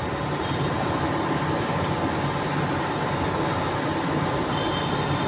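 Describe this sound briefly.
Steady machine hum with a faint whine, even in level and unchanging.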